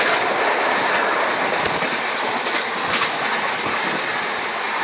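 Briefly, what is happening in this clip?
An Indian Railways express passing close by at speed behind an electric locomotive.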